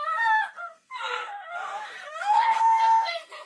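Girls wailing in mock sobs and breaking into laughter, with one long high wail about two and a half seconds in.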